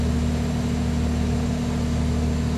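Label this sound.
motor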